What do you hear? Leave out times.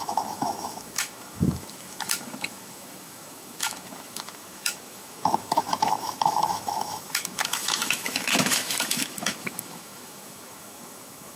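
Soldering iron tip working on a copper board of SMD LEDs coated in rosin flux: scattered sharp clicks as it taps against the terminals, with a few short spells of faint crackling.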